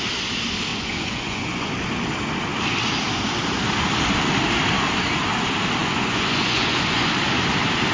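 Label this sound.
surf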